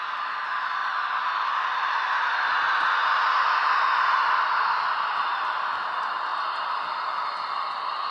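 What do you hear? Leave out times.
HO-scale model of an SBB Ae 6/6 electric locomotive and its coaches running on a layout's track, with a steady mechanical running noise.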